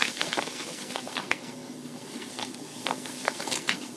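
Ferrets scrambling in and around a clear corrugated plastic tube: faint, irregular light clicks and rustles of claws and bodies against the plastic and the rug.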